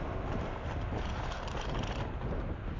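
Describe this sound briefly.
Steady street noise of road traffic going by.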